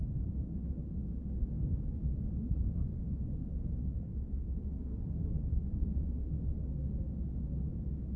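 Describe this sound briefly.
Outdoor wind rumble: a steady low rumbling haze that rises and falls slightly, with no distinct events.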